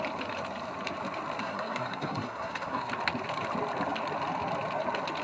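Underwater ambience picked up by a submerged camera: a steady crackling hiss dotted with many small clicks, with one sharper click a little past halfway.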